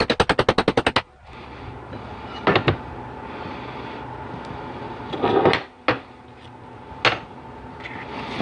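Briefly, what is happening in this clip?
A quick, even run of light hammer taps on a screwdriver, driving the old bushing out of a GM 4L60E transmission pump body.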